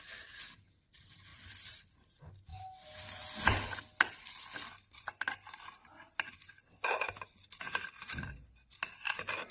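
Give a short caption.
Knife cutting through a block of set kulfi on a plate.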